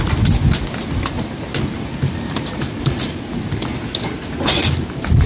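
Crumpled aluminium foil crinkling in scattered light clicks, with two longer crackles near the end, over a low rumble.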